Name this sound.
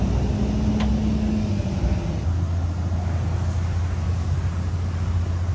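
engine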